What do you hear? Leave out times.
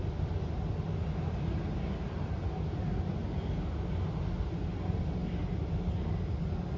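Steady low hum inside a KHI C151 train carriage standing at a station with its doors open.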